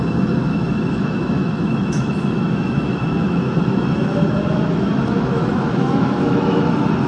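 Busan Metro Line 3 train pulling out of a station and gathering speed into the tunnel, heard from inside the car: steady running and rail noise, with a whine that rises in pitch from about halfway as the train accelerates.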